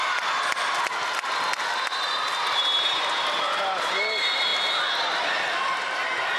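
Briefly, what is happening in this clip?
Loud, steady din of a busy indoor sports hall: many overlapping voices of players and spectators, with repeated thuds of volleyballs being struck and bouncing on the hardwood floor and short high squeaks.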